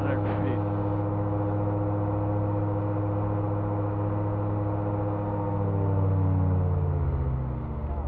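SeaRey amphibian's engine and pusher propeller droning steadily, heard from inside the open-cockpit cabin. From about five and a half seconds in, the pitch sinks slowly as the aircraft pitches up into the wingover climb and loses airspeed.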